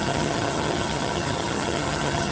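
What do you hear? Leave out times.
High-pressure nitrogen flowing through a cylinder-filling manifold into a bank of gas cylinders.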